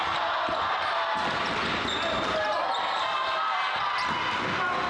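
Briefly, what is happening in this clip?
Basketball being dribbled and bouncing on a gym's hardwood floor during live play, under continuous indistinct shouting and talk from players and onlookers.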